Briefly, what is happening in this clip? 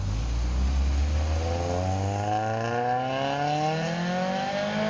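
1997 Honda Prelude's four-cylinder engine through an Apexi WS2 cat-back exhaust, accelerating hard as the car pulls away.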